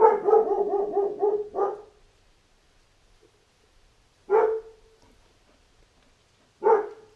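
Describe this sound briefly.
Dog barking.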